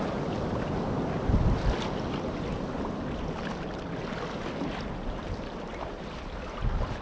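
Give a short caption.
Sea kayak being paddled through choppy sea.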